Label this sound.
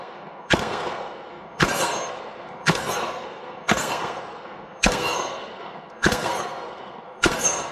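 pistol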